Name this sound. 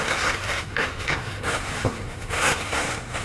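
paper towel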